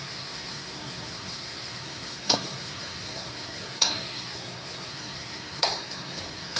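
Stainless-steel plate clinking under chapati rolling: five sharp, short metallic clinks at uneven intervals, the loudest about halfway through, as the wooden rolling pin and hands knock and shift the plate while the dough is rolled and turned. A steady low hum runs underneath.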